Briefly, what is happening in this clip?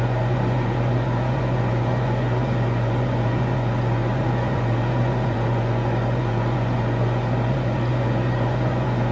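A steady, unchanging low mechanical hum, like a small fan or electric motor running continuously.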